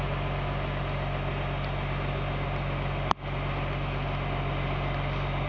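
Crane truck's diesel engine running steadily, powering the boom as it lifts a tank turret, under a constant hiss of rain on the microphone. A single sharp click about three seconds in.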